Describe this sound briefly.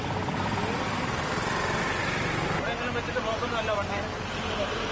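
Street traffic, with a vehicle engine running steadily at idle.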